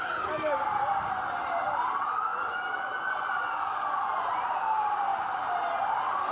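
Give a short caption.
Police car siren wailing.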